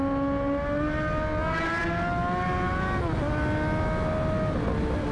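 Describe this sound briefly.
Sport motorcycle engine pulling hard under acceleration.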